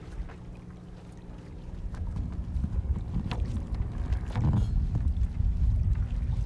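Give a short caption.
Wind buffeting an outdoor microphone: a low rumble that swells and drops in gusts, over a faint steady low hum.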